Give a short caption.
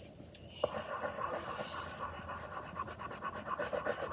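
Colouring on paper: quick, repeated scratchy strokes in short runs with brief pauses between them.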